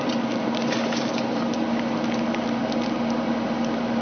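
A steady hum with faint scattered clicks and soft mouth sounds of people chewing cream-filled sponge snack cakes (Twinkies).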